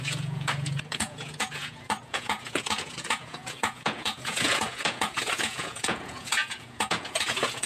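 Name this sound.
hammer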